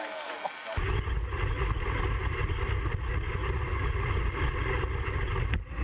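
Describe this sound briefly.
Voices and scattered knocks and clatter from small RC cars crashing.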